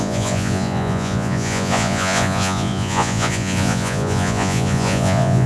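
Wet red dirt squeezed by hands and dripping back into a basin of muddy water, then a dry sand-cement chunk crumbled so gritty bits fall and trickle into the water. The result is a steady mix of small squelches, drips and crumbly patters.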